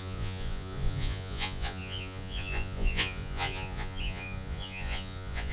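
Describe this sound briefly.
Birds chirping faintly and repeatedly, with scattered sharp clicks and clinks of metal parts being handled as a replacement engine torque strut is fitted and bolted to a Toyota Sienna's V6 engine.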